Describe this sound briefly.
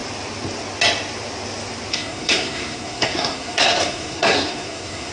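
Metal spatula stirring shredded crab sticks frying in oil in a steel wok: a steady low sizzle with sharp, irregular clinks and scrapes of the spatula against the wok.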